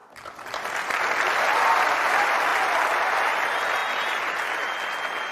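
Large auditorium audience applauding: the clapping starts just after the beginning, swells over about a second, and then holds, easing slightly toward the end.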